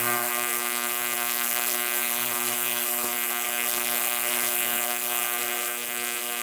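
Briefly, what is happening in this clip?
AC TIG welding arc on aluminium from a Sanjoe TIG200 AC/DC welder set to 120 Hz AC frequency.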